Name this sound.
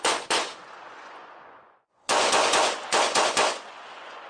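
handgun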